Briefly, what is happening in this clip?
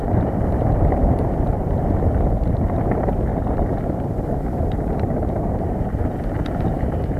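Wind rushing over an action camera's microphone and mountain-bike tyres rolling on a loose dirt trail during a fast descent: a steady low rumble with occasional small clicks.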